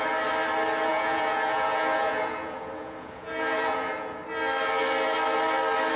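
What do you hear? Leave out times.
Locomotive multi-chime air horn sounding the grade-crossing signal.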